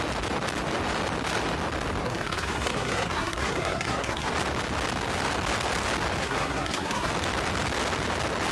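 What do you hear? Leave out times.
Steady wind rush buffeting the microphone of a motorcycle riding at speed, with the vehicle's running noise underneath.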